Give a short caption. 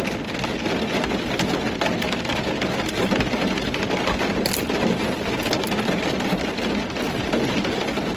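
A steady, even hiss with a fine crackle running through it, without much change in level.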